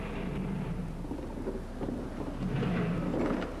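Mechanic's creeper rolling on a concrete shop floor under a motor grader: a steady low rumble.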